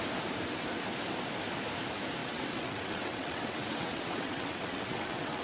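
A muddy flash-flood torrent rushing steadily: a continuous loud noise of fast-moving floodwater.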